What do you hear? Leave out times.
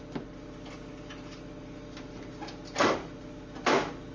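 Irregular metallic knocks and clicks as the alloy radiator and its angle-iron brackets are handled and pushed into place against the car's steel front frame, with a steady hum from the workshop underneath.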